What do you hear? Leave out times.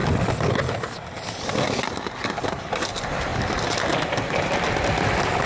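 Skateboard wheels rolling over concrete pavement through a street line, with several sharp clacks of the board popping and landing.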